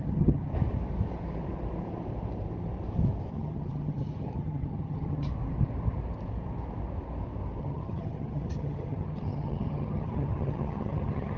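Steady low rumble and hum of outdoor background noise, with a faint thump about half a second in and a few faint clicks later.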